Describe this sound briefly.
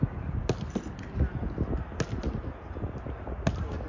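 Footballs thudding against gloves and turf in a goalkeeper drill.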